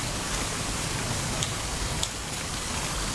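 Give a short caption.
A steady, even rushing noise like rain or hiss.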